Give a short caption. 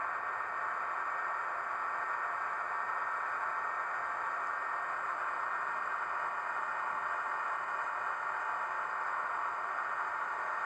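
Sound decoder in a Rivarossi HO-scale model of the FS E402 electric locomotive, played through the model's small loudspeaker while the locomotive stands still: a steady, even hiss with faint high tones, and no motion sounds.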